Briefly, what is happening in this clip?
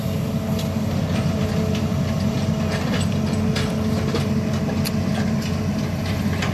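Hitachi amphibious excavator's diesel engine running steadily under load while the arm and bucket dig, with a steady whine over the engine note and a few short clanks.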